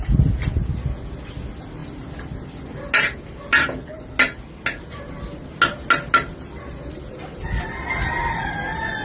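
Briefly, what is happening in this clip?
A slotted metal spatula clinking and scraping against a metal wok in scattered sharp clicks.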